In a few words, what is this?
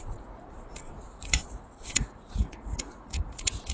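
footsteps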